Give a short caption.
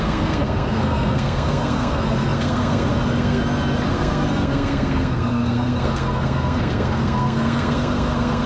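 BMW rally car's engine running hard under load on a gravel stage, heard from inside the cabin, with tyre and road noise and scattered ticks of gravel hitting the car.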